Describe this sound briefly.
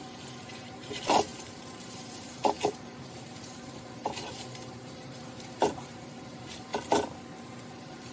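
Dry BBQ rub shaken from a plastic shaker bottle onto a block of cream cheese on a foil-covered rack, with about seven sharp clicks and taps from handling the bottle and the block.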